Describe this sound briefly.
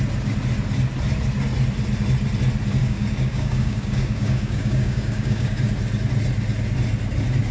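1965 Ford Mustang's 331 cubic-inch stroker V8 idling steadily.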